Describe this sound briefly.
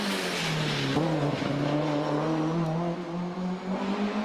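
BMW E30 M3 hillclimb race car engine accelerating hard, revving up through the gears with sharp drops in pitch at each shift.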